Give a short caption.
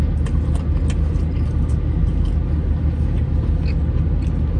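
Steady low rumble of a car, heard from inside the cabin, with faint scattered clicks of chewing as a man eats a soft, gravy-dipped Italian beef sandwich.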